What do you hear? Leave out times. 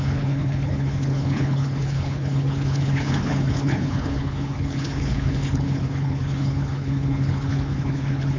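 A small speedboat's engine running hard as it passes at speed, its pitch rising slightly.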